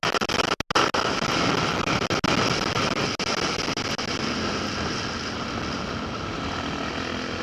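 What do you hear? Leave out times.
Off-road motorcycle engine running at speed, with wind rushing over a helmet-mounted camera.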